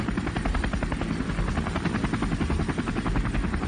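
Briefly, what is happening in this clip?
DJI Phantom quadcopter's propellers and motors in flight, picked up by the onboard camera as a steady, fast buzz with wind buffeting.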